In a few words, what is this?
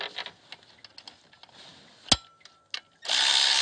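power tool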